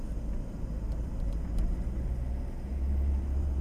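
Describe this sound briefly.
A car driving along, with a steady low rumble of engine and road noise.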